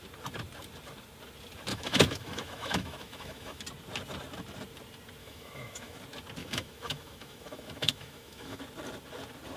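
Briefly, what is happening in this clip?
Hard plastic dash trim of a Dodge Dart clicking and knocking as the bezel around the new head unit is pressed into place by hand. Irregular sharp clicks.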